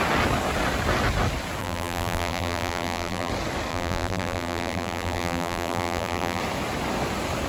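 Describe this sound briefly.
Ocean surf breaking and washing up a sandy beach, with wind rumbling on the microphone.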